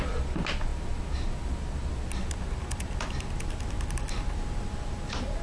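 Irregular light clicks: a quick run of them a couple of seconds in and a few more near the end, over a low steady rumble.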